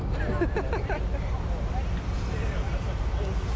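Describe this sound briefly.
Low, steady engine and road rumble inside a bus cabin.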